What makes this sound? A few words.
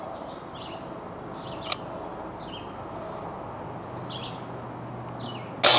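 air rifle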